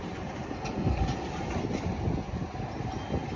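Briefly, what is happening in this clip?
Low-floor articulated tram rolling slowly round a tight curve, its wheels squealing against the rails in a steady high tone over a low rumble, with knocks and clicks as the wheels pass over rail joints and switches.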